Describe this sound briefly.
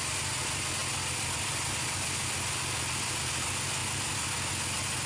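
Large band saw running steadily while resawing albasia (sengon) timber into boards. A constant machine hum runs under the hiss of the blade cutting the wood.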